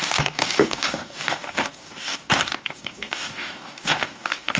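Irregular clicks, knocks and rustling from a Motorola Astro Spectra mobile radio being handled and moved on a table.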